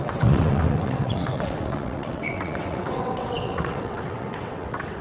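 Table tennis balls clicking off bats and tables in an irregular patter from several tables, with a louder dull thump about half a second in.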